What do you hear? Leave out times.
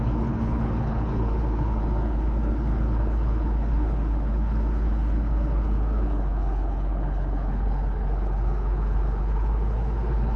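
Universal U650 tractor's four-cylinder diesel engine running steadily while driving across a field, heard from inside the cab.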